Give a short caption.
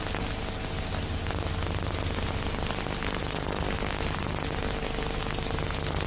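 Steady hiss with scattered crackles and clicks over a low hum: the surface noise of an old silent-film transfer that has no soundtrack.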